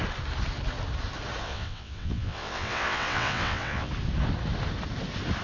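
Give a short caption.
Wind buffeting the camera microphone while skiing downhill: a steady rushing noise with a heavy low rumble.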